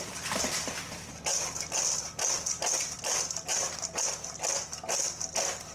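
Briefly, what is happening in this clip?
Large knife chopping cooked bacon on a wooden cutting board in quick, even strokes.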